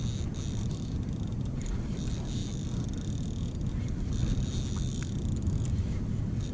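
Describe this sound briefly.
Steady low rumble of wind on the microphone over open water, with a faint high whine coming and going in stretches as a spinning reel is wound in against a hooked smooth hound shark.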